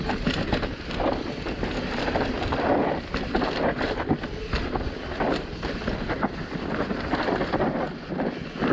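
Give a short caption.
Mountain bike descending a rough dirt trail at speed: tyres rolling over dirt and rock and the bike clattering over bumps, with wind noise on the microphone.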